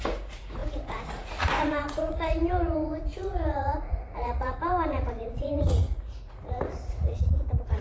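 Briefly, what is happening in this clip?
Sharp knocks and clatter of plastic and wooden toys being handled and set down on a table.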